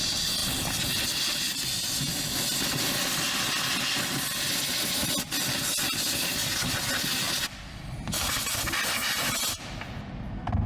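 Aerosol cleaner spray hissing onto a rear brake hose connection: one long spray of about seven seconds, then a short second burst. A knock follows near the end.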